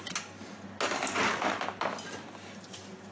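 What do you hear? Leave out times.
Thin clear plastic cover sheet being handled and flexed, giving clusters of sharp clicks and crackling clatter.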